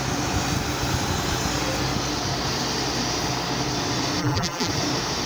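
A steady mechanical whirring hum with a constant low drone.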